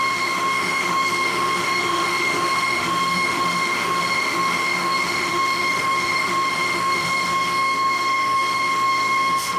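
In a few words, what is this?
forging hammer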